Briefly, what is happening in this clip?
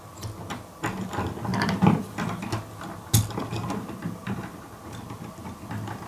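Plastic K'nex model pieces clicking and rattling as the built mammoth is handled and turned on a wooden table.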